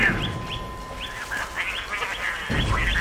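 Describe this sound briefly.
Wildcats scuffling, with harsh, snarling calls in repeated bursts. The mother is driving off her five-month-old kits.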